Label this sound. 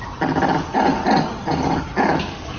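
monkey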